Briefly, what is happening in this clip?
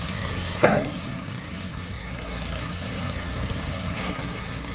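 John Deere 410L backhoe loader's diesel engine running steadily, with several sharp clunks as the loader arms and bucket are worked.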